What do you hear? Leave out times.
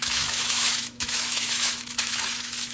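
Sheets of aluminium foil being folded and crinkled by hand around a stuffed whole fish. Small taps and handling noises first.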